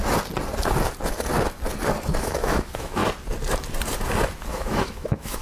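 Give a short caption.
Freezer frost grown with a humidifier being bitten and chewed close to a clip-on microphone. It makes a dense, continuous run of short crisp crunches.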